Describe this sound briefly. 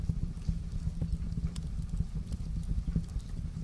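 Wood fire crackling in a fireplace: scattered sharp pops and snaps over a steady low rumble.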